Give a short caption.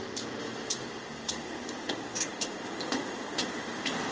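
Footsteps climbing stone stairs.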